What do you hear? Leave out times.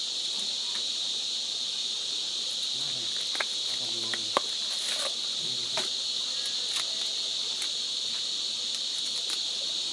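A steady night chorus of crickets and other insects, a continuous high-pitched trilling, with a few light clicks and knocks over it.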